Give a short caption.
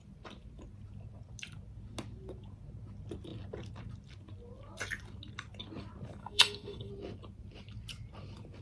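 A person chewing and biting food close to the microphone, with soft crunches and light clicks over a faint low hum.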